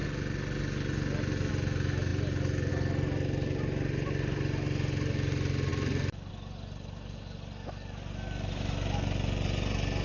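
A small engine running steadily at idle, with a low, even hum. It drops away abruptly about five and a half seconds in and comes back up gradually a couple of seconds later.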